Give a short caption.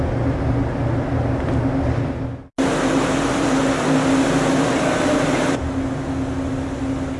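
Steady low mechanical hum with a rumble and hiss, the room noise of an indoor ice rink's machinery.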